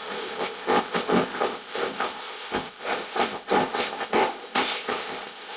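Bedding rustling as a duvet and pillows are handled and smoothed: a run of soft, irregular fabric swishes, the strongest about one and a half seconds in and again a little past four seconds.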